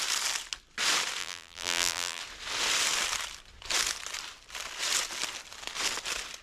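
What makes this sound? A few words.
footsteps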